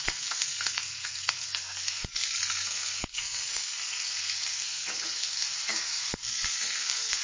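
Garlic and ginger frying in hot oil with cumin seeds and chillies in a kadhai: a steady sizzle with sharp crackles every second or so.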